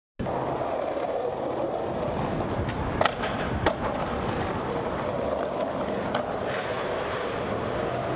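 Skateboard wheels rolling on concrete with a steady rumble. About three seconds in, the board makes two sharp clacks as a trick is done on a ledge, and there are a couple of fainter knocks later.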